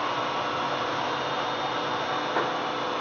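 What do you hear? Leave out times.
Lathe running steadily while a small carbide boring bar takes a light finishing cut in the 60-degree center taper of a Buick roller camshaft.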